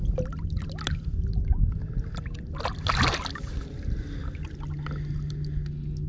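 Water sloshing and splashing against the side of a boat as a redfish is held in the water and released by hand, with a bigger splash about three seconds in. A steady low hum starts about four and a half seconds in.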